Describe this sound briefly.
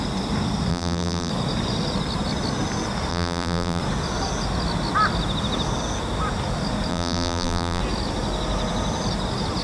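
Evening insect chorus.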